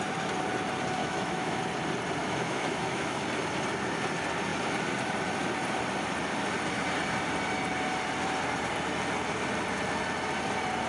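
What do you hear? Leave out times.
Kubota rice combine harvester running steadily under load as it cuts and threshes rice: a dense, even engine and machinery noise with a thin steady whine over it.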